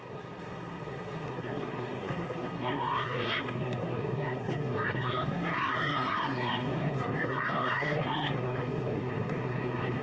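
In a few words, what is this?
shouting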